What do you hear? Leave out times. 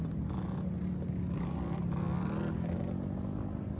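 Yamaha Banshee quad's two-stroke twin engine running while the machine is held up in a wheelie.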